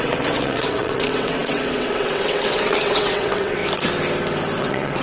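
Plastic courier mailer rustling and crinkling as it is handled, with a few scattered soft clicks.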